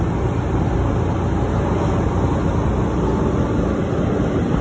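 Steady low road and wind noise of a car driving along, heard from inside the moving car.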